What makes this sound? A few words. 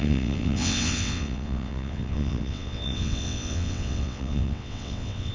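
train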